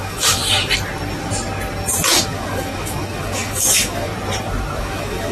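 A kitchen knife cutting into a raw cabbage to take out its core: quiet, sparse crisp crunches and snaps of the blade through the dense leaves, about five over the few seconds.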